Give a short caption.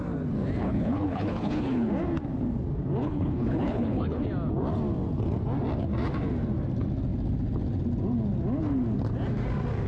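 Several car engines revving and accelerating past at close range, pitch sweeping up and down again and again.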